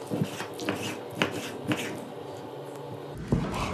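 Kitchen knife cutting raw chicken breast into chunks on a wooden cutting board: irregular soft taps of the blade meeting the board, with the rub of the meat being sliced and moved, and a slightly heavier knock near the end.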